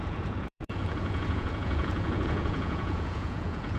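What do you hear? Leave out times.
Auto-rickshaw engine running steadily on the move, with wind and road noise heard from inside the open cab.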